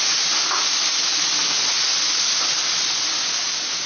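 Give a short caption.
Hot dosa griddle sizzling and hissing in bursts over a steady kitchen hum.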